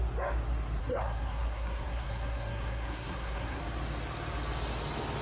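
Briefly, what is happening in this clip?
Ford Thunderbird's 5.0 V8 idling with a steady low rumble, quiet at the exhaust.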